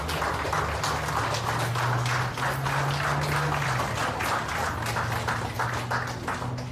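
A crowd clapping and applauding, the clapping thinning out near the end.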